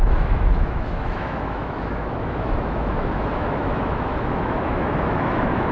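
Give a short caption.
Airbus A220 airliner's Pratt & Whitney geared turbofan engines at takeoff thrust as the jet lifts off and climbs out, a loud, continuous rumble.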